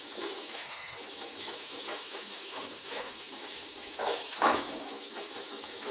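A steady high-pitched hiss, with a few soft knocks about two thirds of the way through and near the end.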